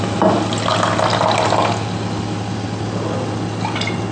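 Coconut milk poured from a bowl into a pot of cooked greens: a light knock about half a second in, then about a second of soft, irregular liquid splashing.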